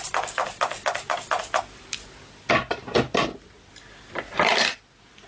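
Pump-action facial mist bottle sprayed about nine times in quick succession, short hissing puffs, followed by three sharp knocks and one louder hiss near the end.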